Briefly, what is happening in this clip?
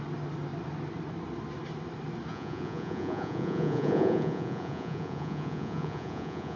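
Street traffic at an intersection.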